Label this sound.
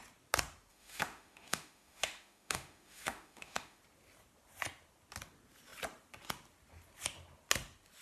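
playing cards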